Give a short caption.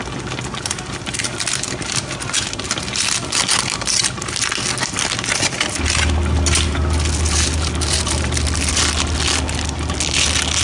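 Plastic bag crinkling and rustling in irregular bursts.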